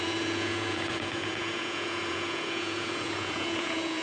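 Electric hand mixer running at a steady pitch, its twin beaters whipping a cream mixture as liquid gelatin is beaten in, with a few light clicks about a second in.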